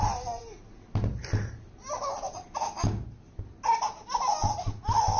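Baby laughing in a run of short bursts of giggles, over and over.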